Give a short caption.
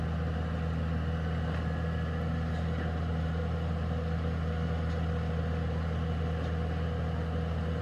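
Komatsu PC200 long-arm excavator's six-cylinder diesel engine running steadily while the boom swings and the bucket digs in the water.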